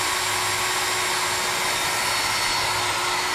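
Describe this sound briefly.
Cordless drill running steadily under load as its bit bores a hole into a wooden board, with a steady motor whine and the hiss of the bit cutting wood.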